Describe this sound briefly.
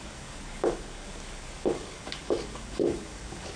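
Heels and soles of black block-heeled pumps knocking on a hard floor as the wearer shifts and steps, about eight sharp, irregular knocks.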